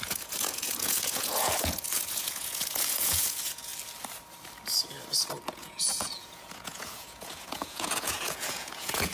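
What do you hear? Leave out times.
Cardboard trading-card hobby box being handled and its lid flap torn open: scattered crinkling, tapping and tearing of cardboard, with foil card packs rustling.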